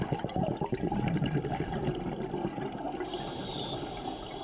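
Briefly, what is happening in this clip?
Scuba breathing through a regulator underwater.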